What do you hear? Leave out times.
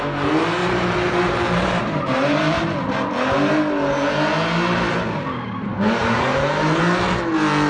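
A drift car's engine revving hard up and down over and over, with tires squealing and skidding as it slides.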